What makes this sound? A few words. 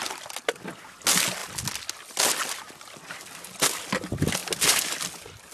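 footsteps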